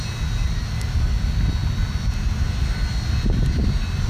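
Deep rumble of two BNSF GE diesel freight locomotives throttling up to pull a grain train away from a stop after a green signal. The rumble swells a little louder about three and a half seconds in.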